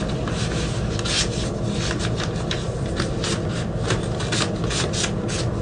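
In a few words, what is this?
paper sleeve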